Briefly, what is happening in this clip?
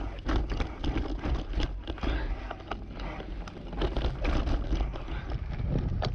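Mountain bike riding down a dirt woodland trail: tyre noise on the dirt with frequent knocks and rattles from the bike over bumps, and low wind rumble on the microphone.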